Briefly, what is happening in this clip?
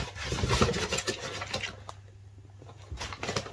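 Cardboard package being handled and opened by hand, in two stretches of scraping, rustling noise.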